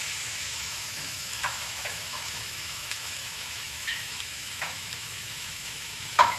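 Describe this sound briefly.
Eggs frying in an aluminium pan on a gas stove: a steady sizzle with scattered pops and crackles, slowly dying down.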